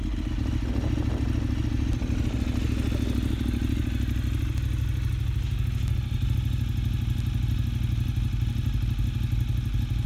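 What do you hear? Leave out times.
2012 Ducati 848 Evo's L-twin engine idling through a Termignoni exhaust.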